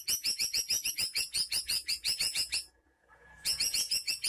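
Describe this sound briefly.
White-rumped shama singing: fast, high chattering trills alternating with short whistled phrases.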